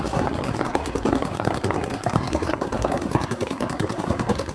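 Paintball markers firing in rapid strings, many sharp shots a second overlapping into a continuous rattle.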